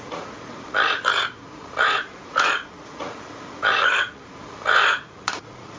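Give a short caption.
A toucan calling.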